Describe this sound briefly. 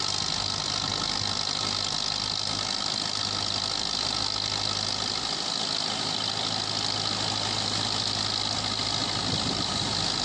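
Belarus 510 tractor's diesel engine running steadily under heavy load, powering a threshing machine, with the thresher's drum and fan whirring constantly over the engine's pulsing exhaust note.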